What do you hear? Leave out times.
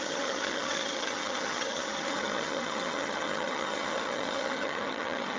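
Hot-air popcorn maker running as a coffee roaster, its fan blowing with a steady whir and a high whine, while a charge of green coffee beans is poured in and rattles around the chamber.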